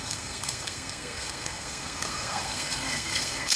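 Outdoor background with faint, indistinct vocal sounds and small scattered ticks, broken by a single sharp click near the end.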